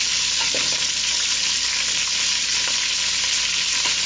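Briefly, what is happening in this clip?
Chunks of lamb sizzling steadily as they brown in hot oil in an aluminium pot, stirred and turned with a wooden spoon, with now and then a light knock of the spoon against the meat or pot.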